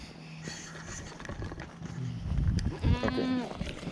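A goat bleating once, a wavering call about three seconds in. Just before it there is a low rumble of wind or handling on the microphone.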